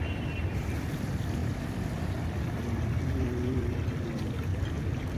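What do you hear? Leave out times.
Medu vada deep-frying in a wok of hot oil on a gas burner.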